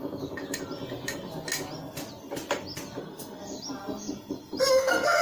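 Birds chirping over scattered light clicks and knocks, then about five seconds in a rooster starts a loud, drawn-out crow.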